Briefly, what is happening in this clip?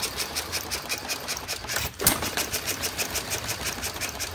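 Ajax sideshaft hit-and-miss engine running on its governor.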